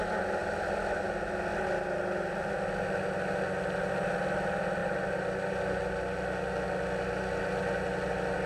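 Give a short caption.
DJI Phantom quadcopter's electric motors and propellers whirring steadily in flight, the whine shifting slightly in pitch as it manoeuvres.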